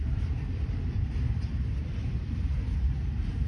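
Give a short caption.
Double-stack intermodal well cars rolling past: a steady, loud low rumble of steel wheels on rail.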